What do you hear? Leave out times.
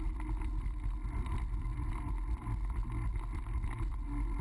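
Steady low rumble of wind and rolling noise from a bicycle ride, picked up by a GoPro camera, with scattered clicks and rattles throughout.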